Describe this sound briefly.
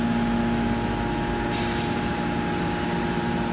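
Hydraulic power unit of an Enerpat scrap metal baler running with a steady hum, its tone stepping to a different pitch several times.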